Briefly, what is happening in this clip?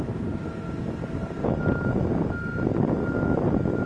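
Engine of a large wheeled straddle-carrier transporter running as it carries a load slowly, over a steady high tone.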